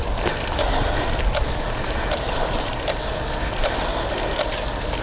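Wind rumbling on the microphone of a bicycle riding uphill, with light irregular clicks about twice a second.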